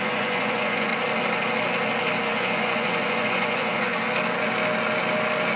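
South Bend 9A metal lathe running steadily: an even motor-and-gearing hum with a few steady tones, as it turns during a thread-cutting job.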